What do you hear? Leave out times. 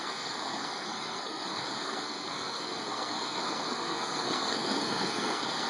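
Ocean surf washing against the shore.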